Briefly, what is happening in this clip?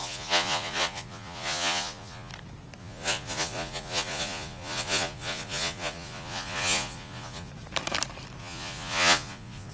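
Clear plastic bags of nylon zip ties being handled, crinkling in irregular bursts with sharp crackles.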